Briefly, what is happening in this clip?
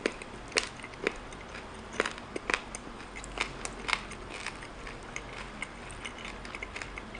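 A person biting and chewing a crispy-coated fried chicken drumstick, with irregular sharp crunches and mouth clicks throughout.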